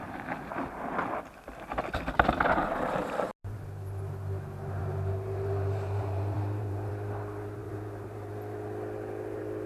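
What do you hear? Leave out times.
Mountain bike disc brakes squealing and honking in repeated wavering bursts while braking on a rough downhill trail, from brakes whose front pad is glazed. The squealing gives way to loud rattling and knocking of tyres and bike over roots and rocks. After a cut, a steady low hum takes over.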